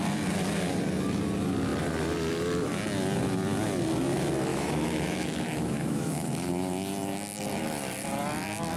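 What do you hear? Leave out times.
Several motocross dirt bikes racing, their engines revving with the pitch repeatedly rising and falling as the bikes pass.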